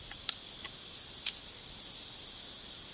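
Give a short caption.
Steady, high-pitched chorus of field insects chirping.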